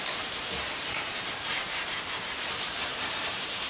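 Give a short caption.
Super-fine steel wool rubbing in short strokes over a chalk-painted wooden cabinet front, wiping off dark wax.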